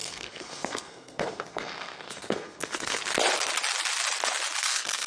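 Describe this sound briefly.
Fireworks and firecrackers going off: a dense, continuous barrage of sharp bangs at irregular intervals over steady crackling.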